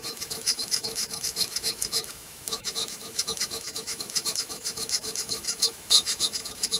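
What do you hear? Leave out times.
A lottery scratch-off ticket being scraped with a round disc, rubbing the latex coating off the card in rapid back-and-forth strokes.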